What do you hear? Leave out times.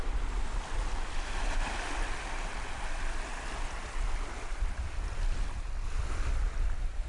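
Wind buffeting the microphone, heard as a low rumble, over small waves lapping and washing against the stony loch shore.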